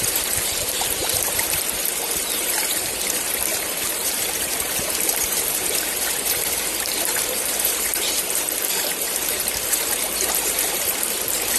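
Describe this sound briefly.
Shallow river running over rocks, a steady rushing of water.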